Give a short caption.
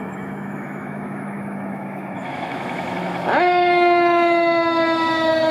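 A fire engine approaching, its road noise growing louder.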